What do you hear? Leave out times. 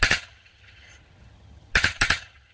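Small-arms gunfire at close range.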